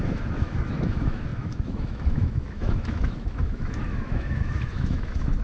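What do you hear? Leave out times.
Wind rumbling over a helmet-mounted action camera's microphone, uneven and strongest in the low end.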